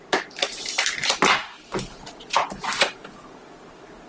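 Panini Prizm basketball trading cards being handled and slid against one another at close range: a quick series of short swishes and clicks for about three seconds, then stopping.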